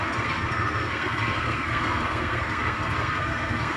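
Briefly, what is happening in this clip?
Heavy piling machinery running steadily, diesel engines and hydraulics of the crane and vibratory hammer rig setting a 1650 mm steel pile casing. A constant low drone with a faint steady whine above it.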